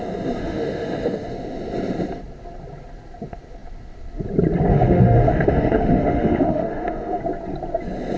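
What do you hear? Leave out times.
A scuba diver breathing through a regulator underwater: bubbling exhalations.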